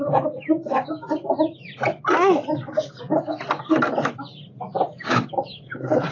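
Chickens clucking in a coop, with chicks peeping in many short, high calls. A sharp knock sounds about five seconds in.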